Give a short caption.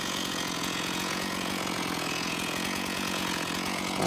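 Stihl two-stroke chainsaw held at high revs with the throttle wavering.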